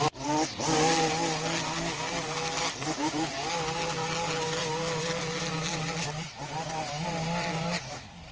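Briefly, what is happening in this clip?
Small petrol engine of yard power equipment running, its pitch wavering up and down.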